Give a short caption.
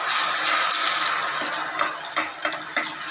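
Soaked garden cress seeds sizzling and bubbling in hot ghee in a nonstick pan, a steady hiss, with a wooden spatula scraping and knocking against the pan a few times as they are stirred.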